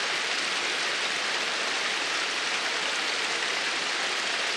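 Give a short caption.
Stream water running: a steady, even rush of water with a hissing character and no distinct splashes.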